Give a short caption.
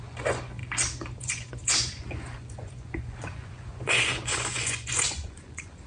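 Seafood being eaten close to the microphone.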